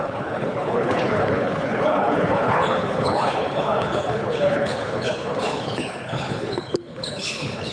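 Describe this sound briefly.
Basketball being dribbled on a hardwood gym floor during live play, with shoes squeaking and players and spectators calling out, all echoing in the large gym.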